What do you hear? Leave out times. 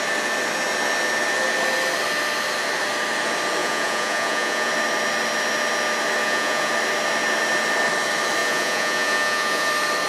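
Electric heat gun blowing hot air onto an engine crankcase to expand it for a bearing press-fit.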